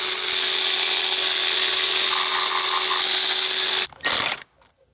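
Cordless power tool running steadily with a T30 Torx bit, spinning out engine bolts. It runs for about four seconds, stops, gives one brief second burst, then cuts off.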